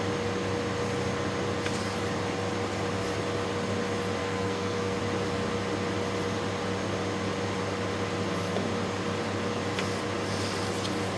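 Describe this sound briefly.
Steady machine hum, like a fan or air-conditioning unit running.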